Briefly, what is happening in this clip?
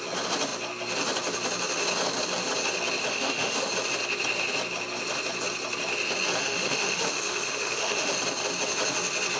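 A heavy rasp scraping oak discs clamped on a spinning threaded-rod rig, a dense rough rasping over a steady motor hum.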